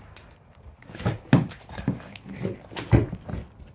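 Footsteps crunching and knocking over rubble and loose, rotten floorboards: a run of irregular short knocks starting about a second in, loudest near three seconds. The floor underfoot is weak enough that it feels about to give way.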